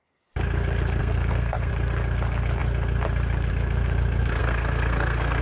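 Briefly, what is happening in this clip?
Mitsubishi Delica van's engine running steadily.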